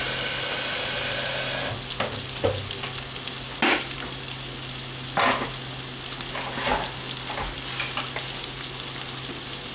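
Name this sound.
frying pan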